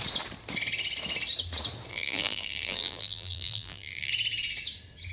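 Small songbirds twittering in quick, repeated high-pitched phrases, with brief rustling and scraping noises in the first half.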